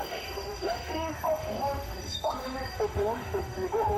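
A high-pitched voice gliding up and down in pitch in short phrases, over a steady low background rumble.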